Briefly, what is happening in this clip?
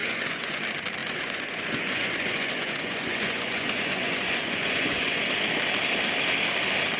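Jorge 'Crackling Vulkan' ground fountain firework spraying sparks with a loud, steady hiss shot through with fine crackle.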